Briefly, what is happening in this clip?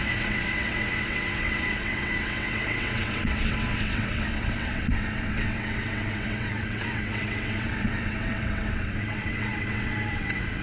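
ATV engine running under way, with tyre noise on a dirt trail.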